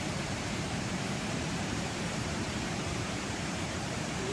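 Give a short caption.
Niagara Falls: the steady, unbroken rush of the falling water.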